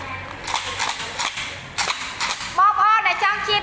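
A product packet being handled and crinkled, making a string of sharp crackling snaps for about two seconds; a woman starts speaking near the end.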